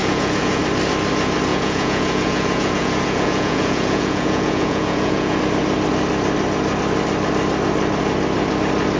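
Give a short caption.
Victory MDWC1500 wood chipper/shredder's 13.5 HP gas engine running steadily at working speed.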